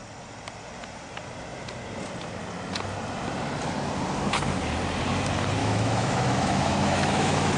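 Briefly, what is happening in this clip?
A motor vehicle driving past.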